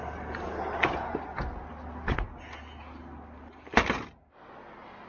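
Aluminium diamond-plate top compartment lids on a fire engine being handled and shut: a few knocks and clicks, then a loud metallic slam about three and a half seconds in.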